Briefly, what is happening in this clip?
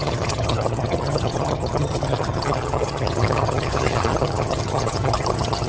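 Fish masala simmering in a clay kadhai, a soft, steady bubbling and crackle of the gravy over low heat.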